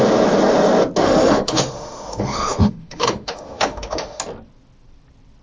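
Epson WorkForce Pro WF-3820 inkjet printer's internal mechanism running as the printer powers off, a steady mechanical noise followed by a quick series of clicks. The sound stops about three-quarters of the way through, when the printer has finished shutting down.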